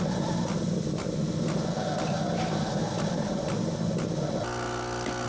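Lavazza Classy Plus capsule machine frothing milk in the mug: a steady whir with a light tick about twice a second as the machine pulses. Near the end it switches to a steady hum, with a single click, as the espresso stage begins.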